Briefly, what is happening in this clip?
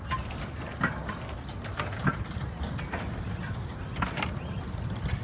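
Replica of William Hedley's 1813 Wylam steam locomotive running slowly with its wagons.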